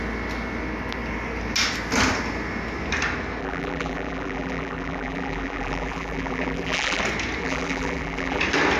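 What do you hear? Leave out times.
Black plastic push-button enclosure being handled and pressed onto its wall-mounted box.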